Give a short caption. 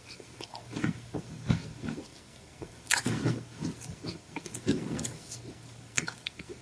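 Close-up chewing and biting of cornstarch chunks: irregular, crisp crunches in the mouth.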